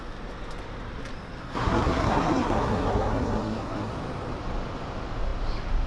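Outdoor road-traffic noise: the sound of a motor vehicle comes in suddenly about two seconds in and slowly fades away over a low, steady rumble.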